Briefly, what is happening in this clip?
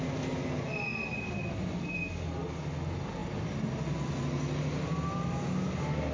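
Cabin sound of a Mercedes-Benz O405N2 city bus under way: its Mercedes-Benz OM447hLA turbo diesel straight-six runs steadily through the ZF 4HP 500 automatic gearbox.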